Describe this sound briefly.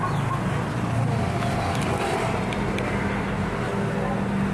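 A motor hums steadily at a low pitch over outdoor background noise, fading somewhat as it goes on, with a few faint clicks.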